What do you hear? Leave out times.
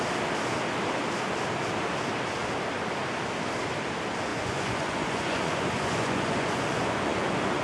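Small surf breaking and washing up a sandy beach, a continuous steady wash of waves.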